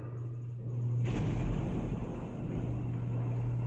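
Freight elevator's power door operator running with a steady low motor hum as the doors and mesh car gate close, with a louder rumble of the doors and gate travelling from about a second in.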